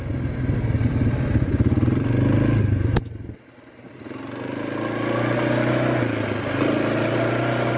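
Quad bike engine running while riding. About three seconds in there is a sharp click and the sound drops off suddenly, then builds back up with a slowly rising pitch as the bike picks up speed again.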